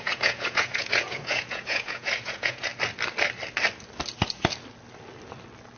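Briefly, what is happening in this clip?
Salt being added to the kasha pot.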